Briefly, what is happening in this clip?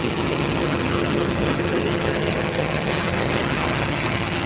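Diesel farm tractor engines running as a line of tractors drives past one after another.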